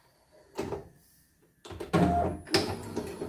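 CNY E900 embroidery machine starting up about two seconds in and stitching at its slow speed, the needle mechanism clicking in a quick, even rhythm.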